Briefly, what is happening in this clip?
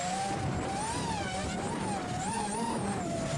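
Racing quadcopter's brushless motors and propellers whining, heard from its onboard camera with wind rushing over the microphone.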